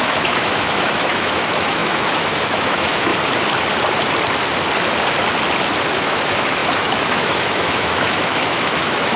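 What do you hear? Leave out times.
Mountain stream water rushing and splashing as it cascades over rocks, a steady, unbroken rush.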